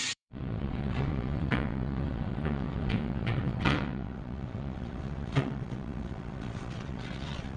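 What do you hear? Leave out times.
Small angle grinder with a cut-off wheel cutting through the sheet-steel panels of an old toolbox: a high, steady whine with a few short breaks.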